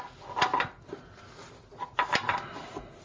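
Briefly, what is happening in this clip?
Spanner clinking against the new sump drain plug as it is fitted and worked round to tighten the plug.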